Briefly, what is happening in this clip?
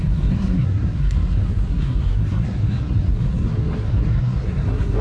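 Steady low rumble inside an airliner cabin.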